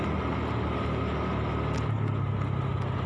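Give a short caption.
Motorcycle engine running steadily while riding, with road noise; its pitch shifts a little a few times as the speed changes.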